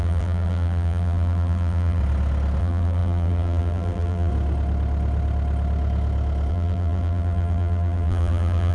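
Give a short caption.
Diesel engine of a 2006 Bobcat 331G mini excavator idling steadily.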